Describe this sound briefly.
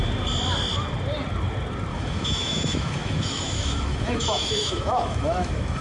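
Fire alarm sounding the three-beat evacuation pattern.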